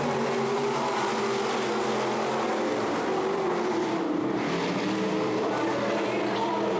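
Stock car engines running hard as a pack of cars races past together: several engines heard at once, a steady loud drone whose pitch rises and falls as the drivers get on and off the throttle.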